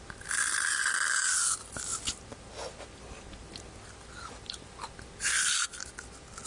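Crunchy bites into a frozen yogurt ice pop held right up against a clip-on microphone: two short crunches near the end. Earlier, about half a second in, comes a longer rasping rustle of the microphone being handled.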